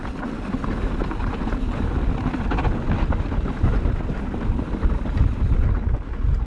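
A mountain bike riding over a rocky dirt trail, its tyres crunching on loose stones and gravel and the bike rattling with frequent short clatters, under a heavy rumble of wind buffeting the microphone.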